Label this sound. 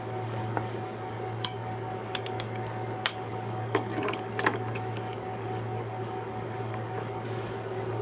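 hand tools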